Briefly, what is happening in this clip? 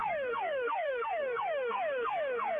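Emergency locator transmitter (ELT) distress signal received over the aircraft radio on the 121.5 MHz emergency frequency.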